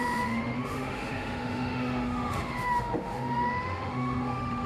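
Miyamae electric deep-sea reel winding under heavy load. Its motor whine rises and falls slowly in pitch, about twice, as the load on the line changes, over a low steady hum.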